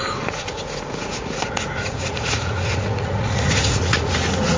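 Folded paper leaflet being handled and unfolded close to the microphone: faint rustling and crinkling with a few scattered small clicks. A low steady hum comes in about halfway through.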